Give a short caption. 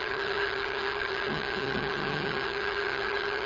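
Steady hum inside a parked Airbus A320 cockpit with both engines shut down: even fan-like noise from the avionics and cockpit ventilation, with a steady electrical hum tone matching the aircraft's 400 Hz power supply.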